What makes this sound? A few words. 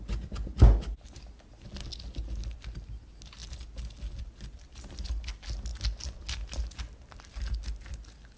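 knife chopping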